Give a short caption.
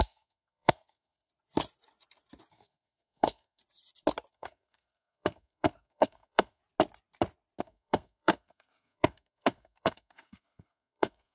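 Hatchet chopping dead, weathered wood.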